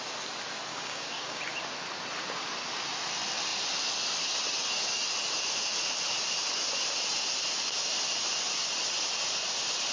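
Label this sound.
insects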